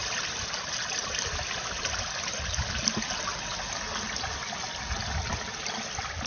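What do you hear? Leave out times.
Small mountain spring trickling and splashing over rocks into a pool: a steady rush of water.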